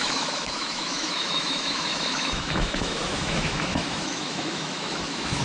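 Shallow paddy-field water splashing and dribbling as a hand searches through it among weeds, with a few soft clicks. A faint steady high insect drone runs underneath.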